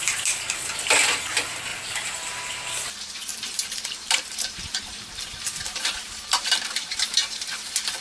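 Toothbrush scrubbing the hard shell of a live crab over a steel basin: faint, irregular clicks and scratches.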